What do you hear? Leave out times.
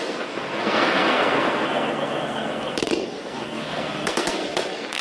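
A 1000-gram Mayhem consumer firework cake firing shot after shot.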